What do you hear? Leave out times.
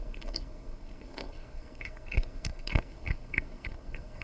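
Domestic cat crunching dry kibble, with irregular crisp crunches that come in quick clusters between short pauses.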